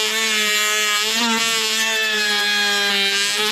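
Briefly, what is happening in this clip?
Handheld pneumatic grinder running at a steady high whine against a fibreglass boat hull, grinding away damaged laminate. Its pitch sags briefly several times as it bites into the surface.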